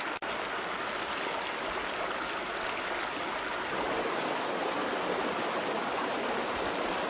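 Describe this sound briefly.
Shallow stream rushing steadily over rocks.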